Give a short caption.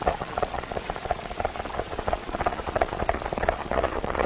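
Horse galloping: a rapid, irregular patter of hoofbeats that grows louder as the horse comes closer.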